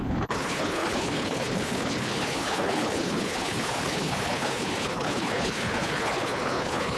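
ATV ride on a paved road at speed: a steady rush of wind over the microphone with the engine and tyres under it. About half a second in, the sound changes abruptly: the deep rumble drops away and the hiss turns brighter.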